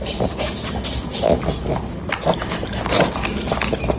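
A pug sniffing at close range, heard as a few short, faint bursts.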